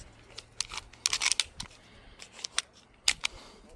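A pistol being handled during the make-ready before a run: a string of sharp, irregular metallic clicks and rattles, the loudest a few about one and a half seconds in and another near three and a half seconds.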